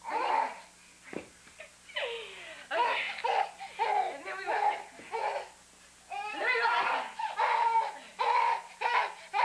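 A young child laughing in repeated short bursts, with one thump about a second in and a faint steady hum underneath.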